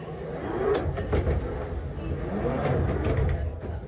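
London Underground Central Line train's sliding doors shutting with a couple of knocks about a second in, just after the door-closing tone stops, followed by a low rumble from the train that builds for the next few seconds.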